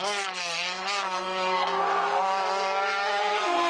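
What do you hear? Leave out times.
Several touring car race engines running on the circuit at once, their pitch rising and falling as they accelerate, change gear and slow for the corner.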